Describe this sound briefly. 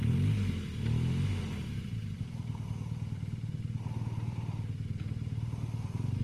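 BMW R1200GS Adventure's boxer-twin engine, picking its way over rocks with short surges of throttle.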